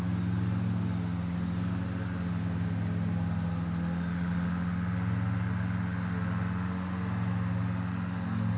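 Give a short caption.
An engine running steadily with a low, even hum.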